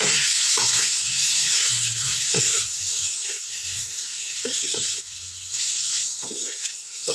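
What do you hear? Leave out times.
Sliced onions and tomatoes sizzling in a frying pan while they are stirred with a spatula, which scrapes and knocks against the pan now and then. The sizzle gradually dies down.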